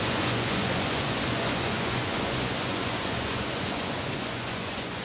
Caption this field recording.
Another recording of a water wheel. This time the wheel is inside the building. soundmap d - social ambiences, water sounds and topographic feld recordings